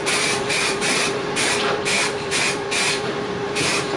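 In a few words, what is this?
spray can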